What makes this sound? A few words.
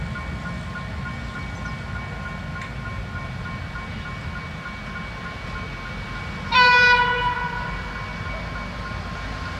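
train horn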